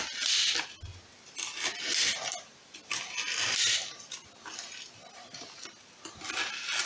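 Kitchen knife cutting through partly frozen pork fat on a cutting board: irregular slicing scrapes and knocks of the blade on the board, then a quick run of short chops near the end as the fat is diced into cubes.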